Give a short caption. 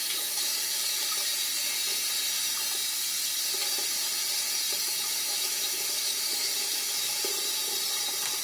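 Bathroom sink tap running steadily, an even rushing hiss of water, with a few small clinks over it.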